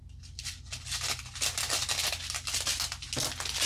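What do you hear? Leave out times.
Clear plastic packaging crinkling in irregular bursts as a wrapped roll of small bagged diamond-painting drills is unwrapped by hand.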